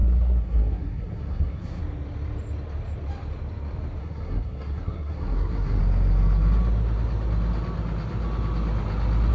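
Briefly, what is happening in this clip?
Diesel engine of a GMC C8500 tandem-axle dump truck running as the truck drives.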